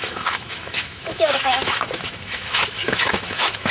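Footsteps scuffing and crunching on grass and gravel, a quick irregular string of short strokes, with a person's voice heard briefly about one and a half seconds in.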